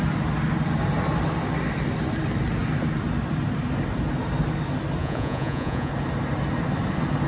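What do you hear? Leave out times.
Rubbing and scraping handling noises from hands working around a dirt bike's carburetor.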